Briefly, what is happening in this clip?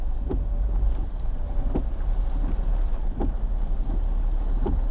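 Inside a moving car in the rain: a steady low road rumble.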